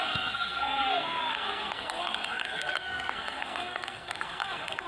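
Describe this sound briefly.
Several voices of futsal players and onlookers shouting and calling out over one another.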